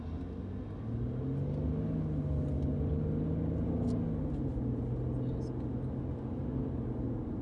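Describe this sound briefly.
Steady road and engine noise of a car driving, heard from inside the cabin.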